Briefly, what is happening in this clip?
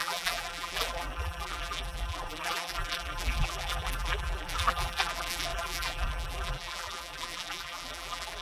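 Steady rush and trickle of a small stream.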